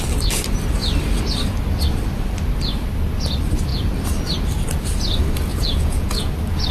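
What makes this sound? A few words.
bird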